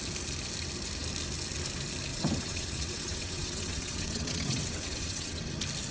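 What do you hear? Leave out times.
Tap water running steadily into a sink.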